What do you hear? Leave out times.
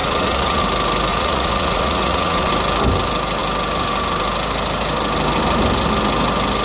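Intake sound of a Chevrolet Corsa 1.4 four-cylinder engine breathing through an open cone air filter.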